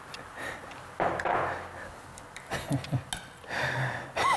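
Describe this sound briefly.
Palette knife scooping and scraping thick pink printing ink in a small metal tin, with a few light clicks and knocks.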